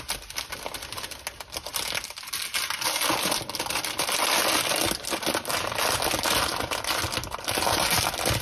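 Small plastic bags of diamond-painting drills crinkling and rustling as they are handled, a dense run of irregular crackles.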